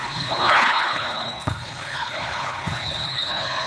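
Indoor volleyball hall ambience: many players and spectators calling out over one another, with a few dull ball thumps on the court floor, and a louder swell of voices about a second in.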